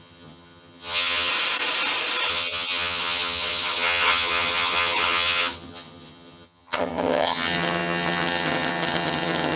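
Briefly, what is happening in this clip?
Abrasive blast gun in a sandblasting cabinet blasting a spark plug.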